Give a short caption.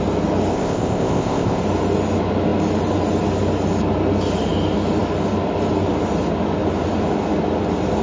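Airbrush hissing in several short bursts as thinned rust paint is sprayed onto model tank tracks, over a steady motor hum.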